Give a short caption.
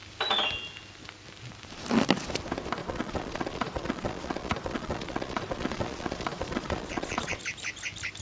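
Sound-design texture of crackling clicks.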